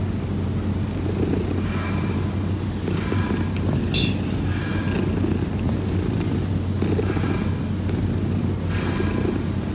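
Domestic cat purring steadily, a continuous low rumble that swells and eases about every two seconds with its breathing. A short high-pitched sound comes just after three and a half seconds in.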